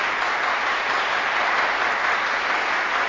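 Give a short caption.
Audience applauding steadily.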